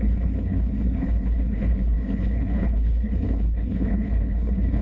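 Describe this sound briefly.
Off-road vehicle driving at a steady pace: its engine running evenly under a constant, deep low-end noise, with no gear changes or revving.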